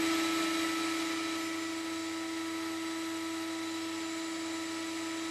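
Homemade central vacuum unit's suction motor running steadily: a constant whine over a rush of air. It eases a little in level over the first couple of seconds, then holds.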